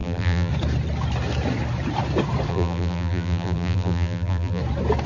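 Steady low rumble of wind and sea water at the shoreline, with faint scattered knocks.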